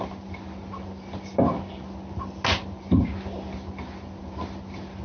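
Wooden rolling pin rolling out dough on a laminate countertop: soft rolling, broken by three sharp knocks of the pin on the counter, the first about a second in and the last two close together around two and a half seconds in.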